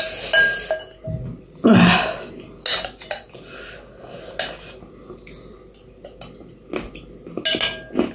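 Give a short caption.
Metal spoon clinking and scraping against a glass bowl as chana chatpate is stirred and scooped. There are a few sharp clinks and two longer scraping stretches.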